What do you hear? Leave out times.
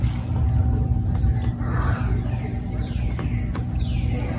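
Pileated woodpecker pecking at the wood of a tree trunk while foraging: light, irregular taps. Other birds chirp in the background.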